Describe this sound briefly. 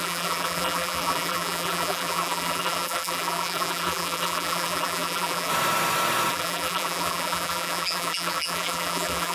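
A sanding sponge rubbed by hand over a filled repair spot on a truck's painted body panel: a steady scratching hiss over a constant hum.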